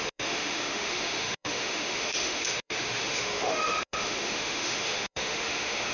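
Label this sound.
plastic beads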